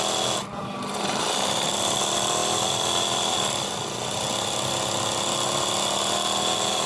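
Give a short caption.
Electric sewing machine running continuously as it stitches machine embroidery, its motor hum rising and falling slightly in pitch as the speed changes.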